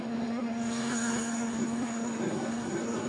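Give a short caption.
Amtrak passenger train cars rolling slowly past at close range: a steady rumble with a constant low hum.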